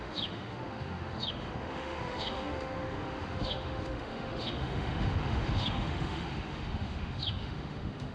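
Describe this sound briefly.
House sparrow chirping.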